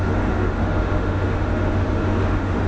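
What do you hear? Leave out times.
New Holland C185 compact track loader's diesel engine running steadily under load while driving a converted three-point snowblower through its hydraulics, heard from inside the cab.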